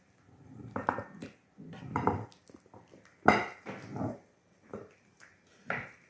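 Wooden spatula scraping and knocking against a metal pan and a ceramic plate while spooning out soft cooked food, in several scattered knocks, the loudest about three seconds in.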